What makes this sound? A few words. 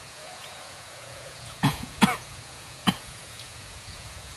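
clicks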